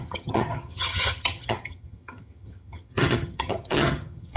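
A spoon stirring chopped vegetables in water in a cooking pot: water sloshing and splashing in short bursts, with a quieter pause midway.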